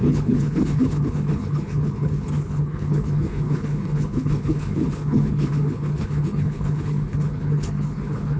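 Colouring pencil rubbing back and forth on paper in quick, continuous shading strokes, over a steady low hum.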